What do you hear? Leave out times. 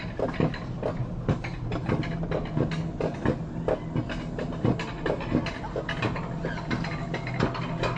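Alpine coaster sled being hauled up the lift section of its rail track: a steady low hum under constant irregular clacking and rattling from the lift mechanism and the sled's wheels on the rails.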